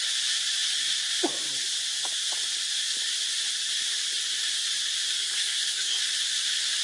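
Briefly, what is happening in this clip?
Steady, high-pitched insect chorus.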